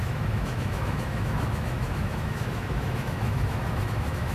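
Coloured pencil rubbing and scratching on paper as it colours in a small area: a soft, steady scratching over a low room hum.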